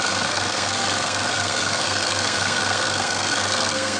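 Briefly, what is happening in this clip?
Zeiss TK35 portable 35 mm film projector running, its film-transport mechanism making a rapid, even clatter with a steady high whine over it.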